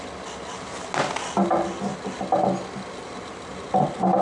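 A metal breech block being fitted onto the end of an airgun barrel: one sharp metallic click about a second in, then a few small clinks with a short ring as the parts are handled and seated.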